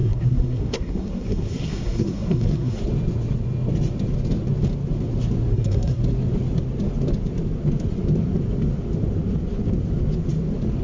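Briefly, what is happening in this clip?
Mitsubishi Mirage's engine and road noise heard from inside the cabin while driving, a steady low hum with a held engine tone.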